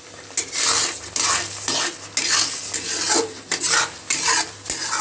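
Metal spatula scraping and stirring thick semolina kesari in an iron kadai, in repeated strokes about two a second starting about half a second in, with a light sizzle: ghee being mixed through the finished kesari.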